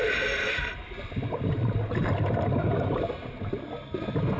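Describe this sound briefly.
Scuba diver breathing through a regulator underwater.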